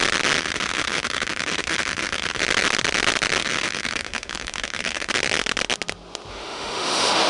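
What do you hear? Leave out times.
Two rainbow pinwheel firework fountains spraying sparks with a steady rushing hiss.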